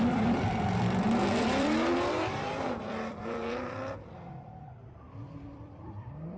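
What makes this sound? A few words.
race car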